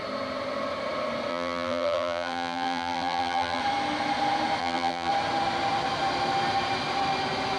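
NS VIRM double-deck electric multiple unit passing close by, its electric traction equipment whining over the rolling noise of the wheels. The whine steps up in pitch and gets louder about two and a half seconds in, and one lower tone rises slowly throughout.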